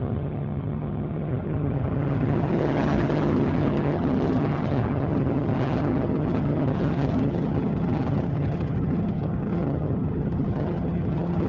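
Jet noise from a twin-engine F/A-18 Super Hornet-type fighter in a display climb. The engines dip slightly and then grow louder about two seconds in, holding a steady roar to the end.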